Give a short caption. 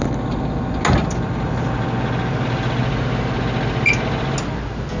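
Convection oven's fan running with a steady hum.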